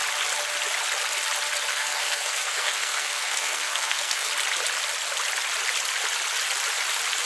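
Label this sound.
stream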